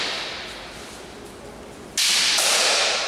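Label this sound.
shinai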